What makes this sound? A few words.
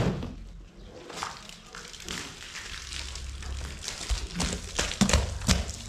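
scraping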